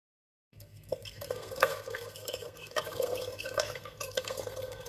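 Cold water being poured from a jug into a glass kettle of boiling tea leaves, splashing and trickling, with a steady low hum underneath. It starts about a second in and cuts off sharply at the end.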